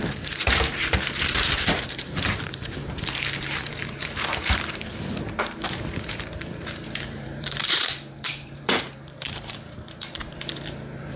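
Plastic packaging crinkling and rustling as items are handled, in short irregular bursts, with one louder crackling rustle about seven and a half seconds in.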